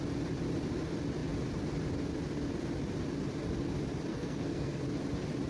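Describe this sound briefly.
Steady low drone of tugboat diesel engines working.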